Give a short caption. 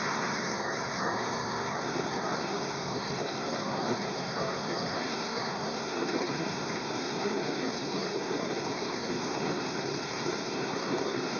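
Jet aircraft engines running on an airport ramp.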